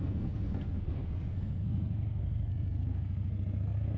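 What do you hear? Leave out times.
Motorcycle engine running steadily under way, with wind and road noise over it.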